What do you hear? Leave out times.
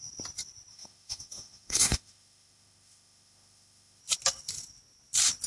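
Hive tool prying and scraping at hive parts glued with propolis: scattered sharp cracks and scrapes.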